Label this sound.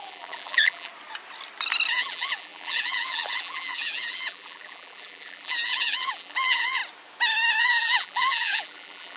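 string trimmer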